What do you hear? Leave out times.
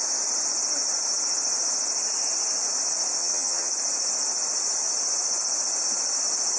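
Steady, high-pitched chorus of insects trilling without a break, over a low even background hum.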